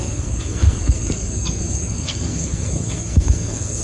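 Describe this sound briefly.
Colorpoint cat purring as it is stroked, a low steady rumble close to the microphone.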